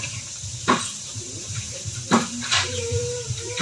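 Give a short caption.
Four sharp clinks of hard objects knocking together, spaced unevenly.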